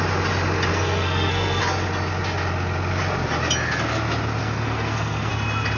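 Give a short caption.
Case tandem steel-drum road roller's diesel engine running with a steady low hum.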